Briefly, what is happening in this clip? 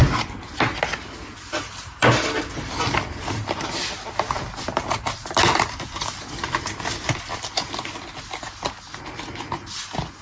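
Small cardboard card box and its wrapping being handled and opened by hand: scattered taps, clicks and tearing, crinkling rustles. Between them come a few sharper knocks.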